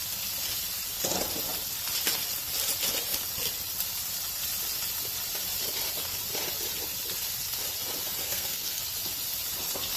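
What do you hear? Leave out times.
Oil sizzling steadily in a frying pan with potato cubes, cumin, mustard seeds and curry leaves over a low flame.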